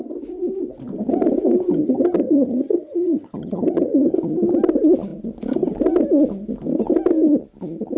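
Domestic pigeons (rock doves) cooing: low, warbling coos that run on and overlap without a break.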